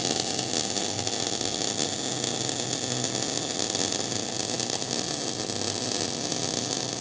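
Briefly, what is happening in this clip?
MIG/MAG welding arc with 0.9 mm solid wire under shielding gas, laying a straight bead on steel tubing in a push direction.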